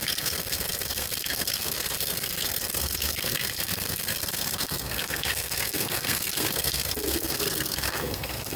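Water running from a plastic garden tap, splashing over a hand rinsing under the stream. The flow dies away near the end as the tap is turned off.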